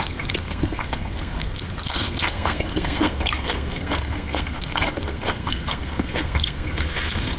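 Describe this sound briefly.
Close-miked eating: two people chewing mouthfuls of rice and curry and working the rice with their fingers, making a steady run of short wet clicks and bites. A faint low hum runs underneath.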